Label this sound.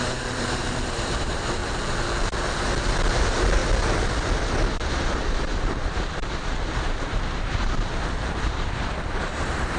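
RC plane motor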